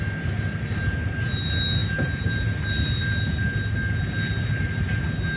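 Freight train's tank cars and covered hoppers rolling past, a steady low rumble of wheels on rail. A thin steady whine runs through it, and a higher squeal comes in about one and a half seconds in. Heard from inside a car.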